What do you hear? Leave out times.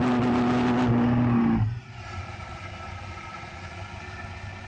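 Liquid-fuelled pulse jet engine running with a loud, steady buzzing drone.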